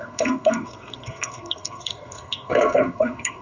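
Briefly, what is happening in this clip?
A plastic spatula stirring thick masala in a metal pot: irregular soft knocks and scrapes against the pot's sides and bottom.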